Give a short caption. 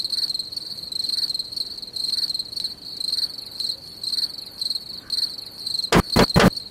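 Crickets chirping steadily in a pulsing high trill.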